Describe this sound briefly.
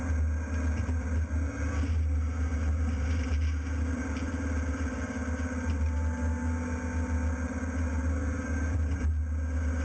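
Excavator's diesel engine running loudly and steadily as the arm works, with scattered cracks and crashes of wood framing and debris breaking and falling.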